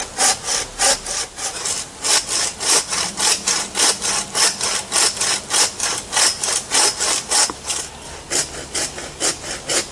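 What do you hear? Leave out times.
Hand saw cutting through a fallen birch trunk with quick, even back-and-forth strokes.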